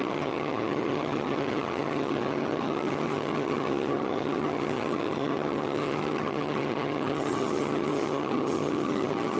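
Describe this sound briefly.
Interior of a Santiago Metro AS-02 train car running at speed through a tunnel: a steady, loud rumble of wheels on rail and running gear heard inside the cabin, with brief high-pitched streaks of sound here and there.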